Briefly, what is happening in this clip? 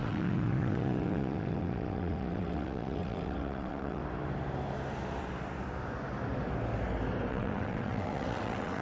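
Road traffic passing close by.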